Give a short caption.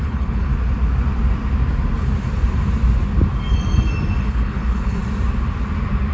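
Freight train's tank cars rolling past, a steady rumble of wheels on rail.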